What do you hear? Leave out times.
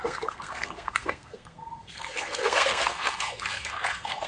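River water splashing and trickling as it is scooped with a coconut shell and thrown over an elephant lying in the shallows.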